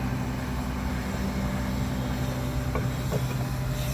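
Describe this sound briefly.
Ponsse Ergo 6W forestry harvester's diesel engine running steadily at an even pitch.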